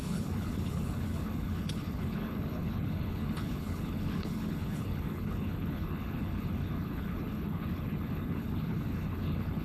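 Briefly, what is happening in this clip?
Golf driver striking a teed ball.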